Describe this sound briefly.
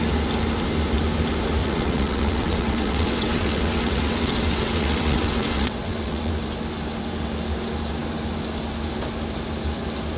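Battered fish frying in hot oil in a cast-iron skillet: a steady sizzle with crackles that gets louder and quieter a few times.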